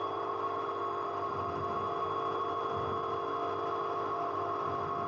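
Three-phase synchronous motor running unexcited, as an induction motor below synchronous speed: a steady electrical hum and whine made of several constant tones.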